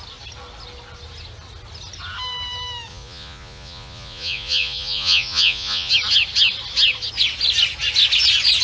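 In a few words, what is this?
birds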